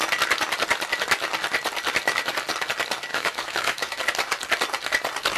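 Ice rattling hard inside a pair of metal cocktail shaker tins shaken vigorously, a fast, even rattle that stops just before the end. This is a citrus cocktail being shaken with ice to chill, dilute and froth it.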